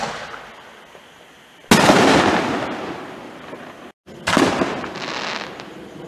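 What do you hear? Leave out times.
Yellow Brick 'Total Destruction' 5-inch canister shells going off one after another.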